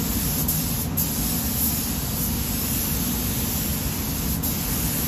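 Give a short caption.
Compressed-air paint spray gun hissing as it sprays pearl white paint, with a few short breaks where the trigger is let off, over a steady low rumble of air in the spray booth.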